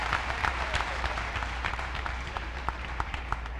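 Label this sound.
applause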